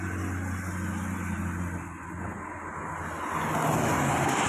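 A truck's engine running as it approaches and passes close by. It grows louder to a peak about four seconds in, with a rush of tyre and wind noise.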